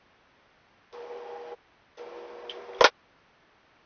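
Two brief stretches of faint hiss with a steady hum, then a single sharp click about three seconds in.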